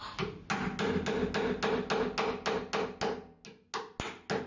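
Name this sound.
hammer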